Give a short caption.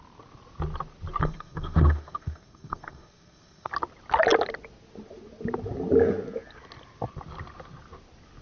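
Sea water splashing and sloshing around a camera held at the surface by a swimmer, in irregular bursts with sharp knocks as it moves in and out of the water.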